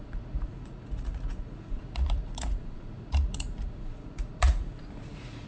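Computer keyboard typing: irregular keystrokes with short pauses between them, and one louder key strike about three-quarters of the way through.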